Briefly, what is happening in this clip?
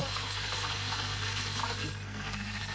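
Tap water running into a plastic bottle, filling it, as a steady rushing over a constant low hum.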